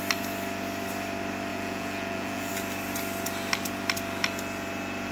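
Air compressor motor running steadily, building up tank pressure for a pneumatic framing nailer, with a few sharp clicks over the hum.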